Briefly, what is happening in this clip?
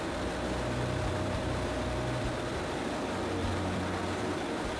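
Centrifugal extraction fan of a powder coating booth's recovery system running: a steady, loud rush of air with a low hum underneath.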